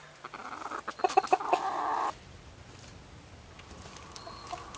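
Backyard chickens clucking, with a quick run of short, sharp clucks about a second in. About halfway through the sound drops suddenly to a quieter outdoor background.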